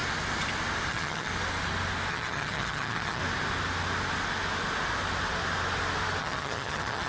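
Steady outdoor background noise: an even hiss with a low hum underneath, unchanging throughout.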